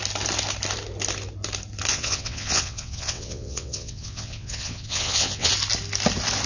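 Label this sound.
plastic wrapper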